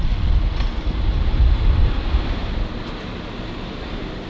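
Wind buffeting the microphone: a gusty low rumble with a rushing hiss, easing about three seconds in to a steadier, quieter rushing noise.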